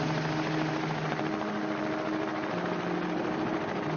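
Helicopter noise heard from inside the cabin: a loud, steady rush of rotor and engine with a fast, even beat.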